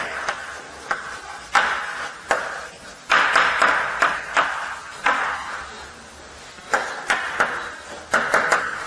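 Chalk writing on a blackboard: sharp taps of the chalk against the board and short scratchy strokes, in clusters with a brief pause about six seconds in.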